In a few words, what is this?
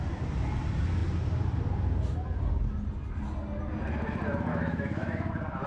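bus engine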